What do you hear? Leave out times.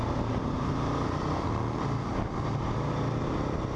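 Motorcycle engine running at road speed with heavy wind rush over the microphone. The engine pitch rises and falls as the throttle is opened and closed through the bends.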